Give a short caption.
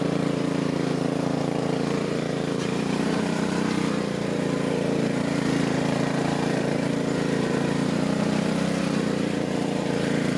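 Riding lawn mower engine running under load as the mower churns through deep mud.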